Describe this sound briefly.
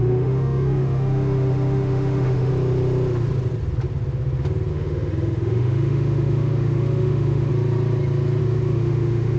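Vehicle engine running steadily while under way, its pitch dipping and picking back up a few times as the throttle eases and opens again.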